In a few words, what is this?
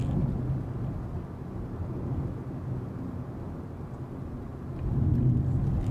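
car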